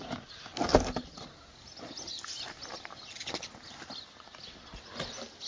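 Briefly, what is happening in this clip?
Firewood being handled: logs knocking and scraping against each other.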